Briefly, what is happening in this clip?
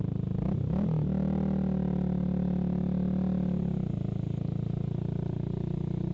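Yamaha R15 V3's 155 cc single-cylinder engine, through a Ronin Katana SE aftermarket exhaust, running at low, steady revs as the bike rolls slowly through flood water.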